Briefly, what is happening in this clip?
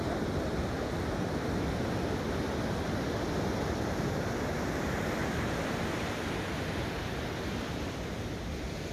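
Ocean surf breaking and washing up a sandy beach: a steady rush that swells and eases as each wave comes in, with wind buffeting the microphone.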